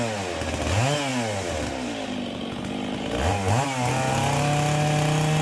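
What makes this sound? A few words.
chainsaw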